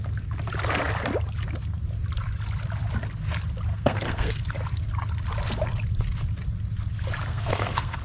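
Boots wading through shallow, muddy water, sloshing and splashing with each stride, louder about half a second in, around three and a half to four and a half seconds in and near the end, over a steady low rumble.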